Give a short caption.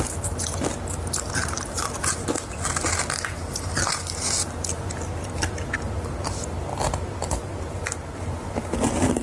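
Frosty ice balls bitten and chewed close to a lapel microphone: a dense run of crisp crunches and crackles.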